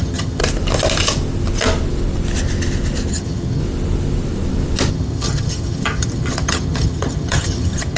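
Tarot cards being shuffled and handled, then laid down on a wooden table: a run of soft flicks with a few sharper taps, about one, one and a half and four and a half seconds in. A faint steady low hum runs underneath.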